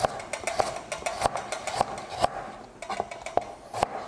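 Chef's knife slicing a carrot into thin slices on a plastic cutting board: irregular knocks of the blade hitting the board, about two or three a second.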